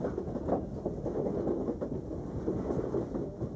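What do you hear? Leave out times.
Railway platform ambience: a steady rumble and clatter from a passenger train, with scattered knocks.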